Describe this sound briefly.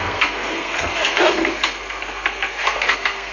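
Irregular knocks, clatters and scrapes on a kitchen counter as a caracal grabs a whole raw chicken off a cutting board and drags it down.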